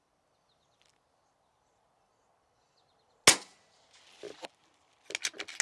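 A single shot from a moderated RAW HM1000X .25-calibre PCP air rifle: one sharp crack a little over halfway through. About two seconds later comes a quick run of metallic clicks as the side-lever action is worked.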